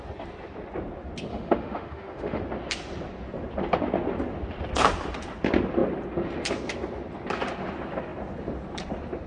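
New Year's Eve fireworks across a city: a continuous distant rumble of bangs and crackles from many rockets and firecrackers, with sharper cracks scattered throughout and a louder bang a little past halfway.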